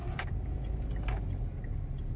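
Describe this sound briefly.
Car cabin noise while driving at town speed: a steady low rumble of engine and tyres heard from inside the car.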